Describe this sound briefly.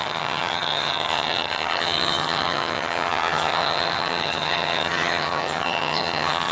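Busy indoor volleyball tournament hall: a constant babble of many voices from players and spectators, with frequent short high-pitched sneaker squeaks on the sport-court floor and a few sharp ball hits.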